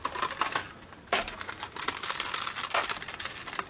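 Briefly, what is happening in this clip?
Clear plastic packaging crinkling and crackling as it is handled and opened to free a small speaker, with irregular sharp clicks and snaps.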